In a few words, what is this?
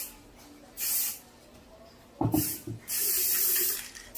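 spray can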